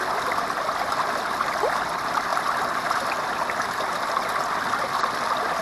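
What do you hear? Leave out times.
Small creek flowing: water spilling down a narrow rock chute into a shallow pool, a steady babbling and splashing with small scattered droplet ticks.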